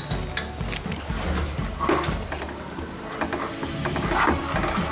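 Wooden spatula stirring thick white sauce in a non-stick pan, scraping along the pan and knocking against it a few times, with a longer scrape near the end.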